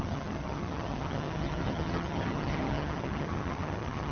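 Surf washing up the beach in a steady hiss, with wind buffeting the microphone in low rumbles.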